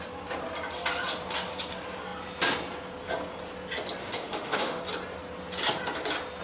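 Irregular metal clicks and clatter as screws and a lock hook are handled and fitted by hand inside a sheet-steel locker compartment, with sharp knocks just after the start and about two and a half seconds in.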